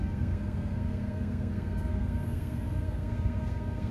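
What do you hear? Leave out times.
Car ferry's engines running steadily.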